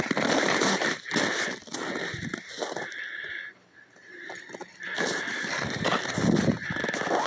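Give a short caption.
Irregular crunching on packed snow, like footsteps, mixed with rustling handling noise on the phone's microphone.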